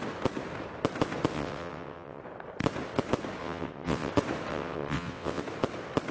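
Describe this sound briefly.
Fireworks going off in dense succession: a continuous run of bangs and crackling.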